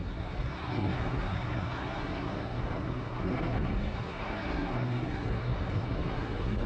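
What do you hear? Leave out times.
Wind buffeting the microphone as a loud, steady rumble, with a steady low hum beneath it.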